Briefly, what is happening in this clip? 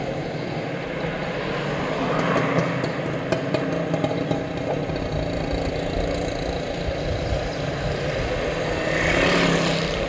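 Street traffic: motor vehicle engines running steadily.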